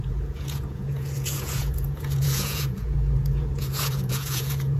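Paper pages and lace trim of a handmade mini journal rustling faintly in short bursts as they are handled and turned, over a steady low hum.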